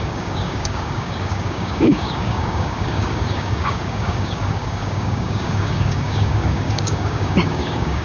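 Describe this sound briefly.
Two dogs, one a Siberian husky, play-wrestling.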